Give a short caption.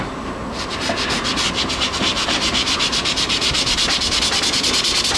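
Cotton ball rubbed quickly back and forth over paper, working powdered pigment into the surface.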